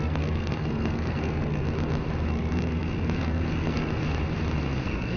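Sea-Doo personal watercraft running steadily at speed across choppy water: an even engine drone under the rushing noise of wind and spray.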